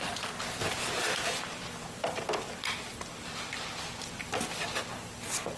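Scattered light knocks and taps as a plastic leaf blower is handled and set upright on a cardboard disc, with a marker tracing around its nozzle near the end.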